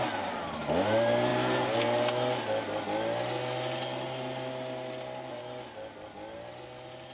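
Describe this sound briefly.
Handheld petrol leaf blower running at high throttle.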